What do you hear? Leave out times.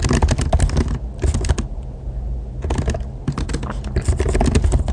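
Fast typing on a computer keyboard: runs of quick key clicks.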